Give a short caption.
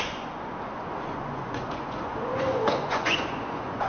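BMX bike landing tricks on pavement: several sharp impacts, two of them with a short high metallic ring, over steady street background noise.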